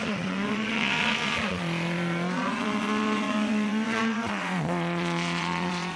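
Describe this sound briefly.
Rally car engine driven hard, its pitch climbing under acceleration and dropping at each gear change or lift, over and over.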